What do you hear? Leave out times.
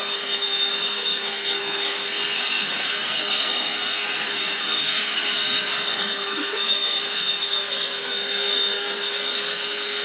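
DustBuster handheld vacuum running steadily, a high motor whine over a rush of air, its nozzle drawn over a cat's fur.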